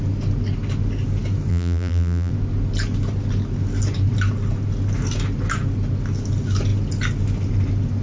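A person chewing food close to the microphone, with scattered small crisp crunches and mouth clicks at irregular moments, over a steady low hum.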